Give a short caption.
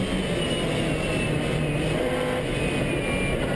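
Pagani Zonda R's Mercedes-AMG V12 at racing speed, its engine note rising and falling in pitch over and over as the car accelerates and changes gear, over steady wind and road noise.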